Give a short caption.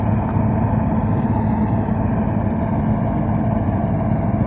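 Bizon Z056 combine harvester and Case 140 CVX tractor running together in a field: a continuous, even drone of diesel engines and machinery with a steady high hum through it.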